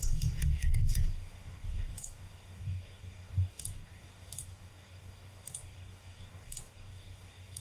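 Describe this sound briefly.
Computer keyboard and mouse clicks.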